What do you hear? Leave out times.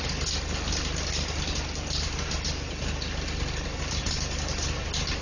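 A fork clinking and scraping on a plate.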